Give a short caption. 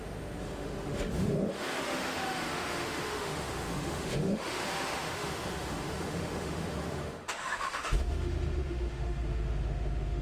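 Ram Power Wagon's 6.4-liter Hemi gasoline V8 running.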